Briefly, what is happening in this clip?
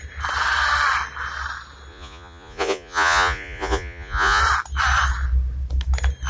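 Small clicks and scrapes of steel bits and the plastic case of a Bosch V-Line bit set being handled, as a hand searches through the rows of bits, with several short rushes of scraping noise.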